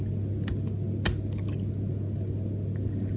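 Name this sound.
hand tools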